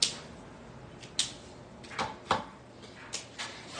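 About half a dozen light, short clicks and taps of Copic alcohol markers being handled: plastic marker caps and barrels knocking against each other and against a plastic marker holder.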